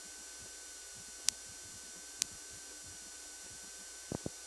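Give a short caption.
Steady electrical hum with a faint constant high whine, the background noise of a VHS in-car camera recording.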